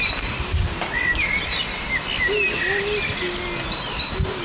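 Birds chirping and calling, short rising and falling chirps throughout, over steady outdoor background noise, with a couple of brief low thumps.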